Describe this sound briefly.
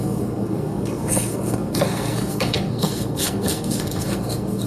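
Plastic bottles and a pipette handled on a countertop: scattered small clicks and taps.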